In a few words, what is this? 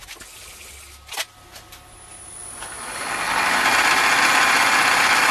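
milling machine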